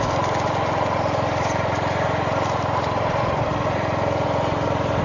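Motorcycle engine running at a steady speed while riding along a road.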